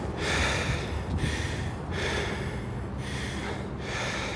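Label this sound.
breathing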